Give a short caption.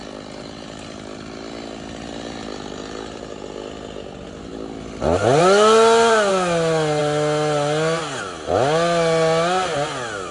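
Two-stroke chainsaw revving up to full speed in several bursts, dropping back to idle in between. The bursts come in three groups.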